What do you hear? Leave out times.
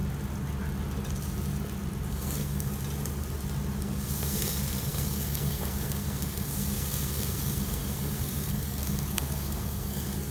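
Slices of kalbi beef sizzling on the wire mesh of a tabletop yakiniku grill.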